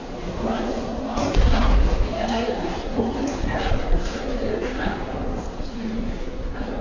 L'Hocaille, Ottignies-Louvain-la-Neuve, Belgique - Socrate audience
In the corridors, a small time before the courses.
Ottignies-Louvain-la-Neuve, Belgium